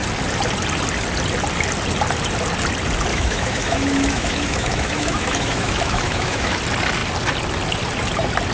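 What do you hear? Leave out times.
Water trickling and splashing steadily down a small rock waterfall into a backyard koi pond. Two low bumps break in.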